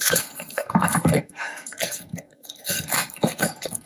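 Crispy fried chicken pieces being tossed in a sticky sweet soy garlic sauce with a plastic spoon in a bowl: irregular crunchy, wet squelches and scrapes, several a second.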